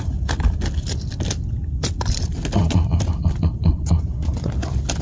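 Handling noise close to the microphone: rustling and crinkling with many sharp, irregular crackles, over a steady low rumble, as a freshly caught fish is put away.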